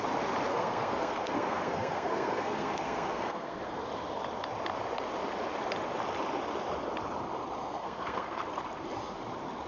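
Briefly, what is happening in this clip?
Fast, shallow stream rushing over rocks.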